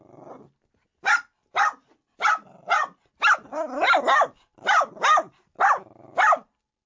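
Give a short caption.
A small dog barking over and over.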